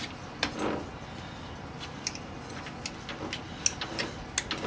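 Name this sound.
metal bracket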